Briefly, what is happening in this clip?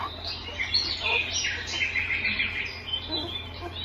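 Newborn Australian Shepherd puppies squeaking while they nurse: many short, high-pitched squeaks in quick runs, over a low steady hum.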